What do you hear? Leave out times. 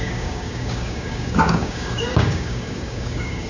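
A basketball bouncing on the ground.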